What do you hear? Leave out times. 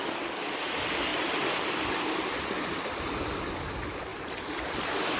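Small waves lapping and washing up on a sandy beach.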